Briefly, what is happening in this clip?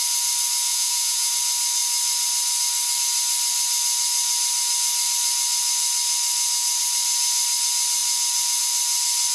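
Metal lathe turning a point on a steel bar: a loud, steady, high whine of several fixed tones.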